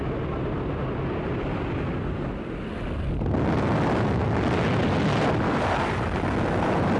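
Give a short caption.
Small propeller plane's engine droning steadily inside the cabin.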